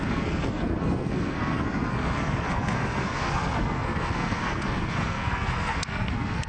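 Wind rumbling and buffeting on the camera microphone, a steady dense noise. Two sharp clicks come near the end, a little over half a second apart.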